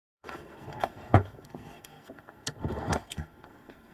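Silence for the first half second, then scattered light clicks and knocks from handling and movement, with one sharper knock about one and a half seconds in.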